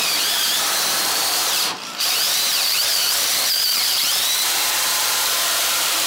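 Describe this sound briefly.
Cordless drill with a step drill bit boring through the steel top rail of a Chevy pickup's bed: loud motor whir and grinding, with a high wavering squeal from the bit cutting metal.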